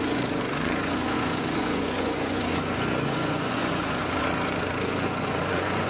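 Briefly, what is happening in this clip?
Small petrol engine of a walk-behind turf cutter running steadily under load as it cuts turf.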